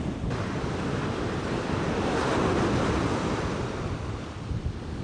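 Ocean surf breaking on a beach, a wave washing in that swells to its loudest about halfway through and then eases, with wind buffeting the microphone.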